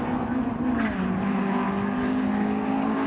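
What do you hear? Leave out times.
Rally car's engine revving hard and dropping back as it is driven through tight turns.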